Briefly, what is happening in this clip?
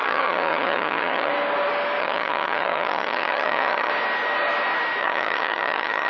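CB radio receiving on channel 28 with no station coming through: steady static hiss, with a few faint steady whistle tones in it.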